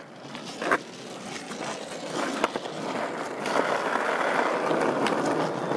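Skateboard wheels rolling on asphalt, growing louder over the last few seconds, with a sharp knock about half a second in.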